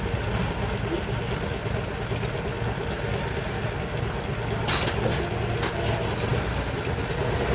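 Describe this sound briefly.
Isuzu Erga Mio bus's inline-six diesel engine running, heard from inside the passenger cabin as the bus turns.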